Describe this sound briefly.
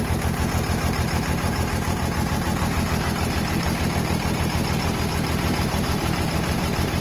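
24-valve Cummins 5.9 L inline-six diesel being cranked on its first start after a fire-ringed head gasket job.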